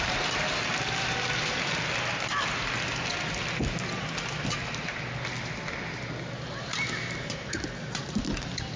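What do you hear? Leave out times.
A badminton rally: sharp racket strikes on the shuttlecock with an arena crowd's voices swelling during the rally.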